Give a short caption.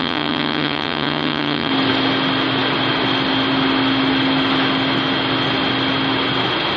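A steady electrical hum over an even background noise, unchanging, with no clear knocks or scrapes.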